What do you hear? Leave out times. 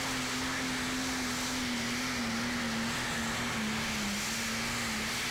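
Pro Stock pulling tractor's turbocharged diesel engine at full throttle under load, dragging the weight-transfer sled.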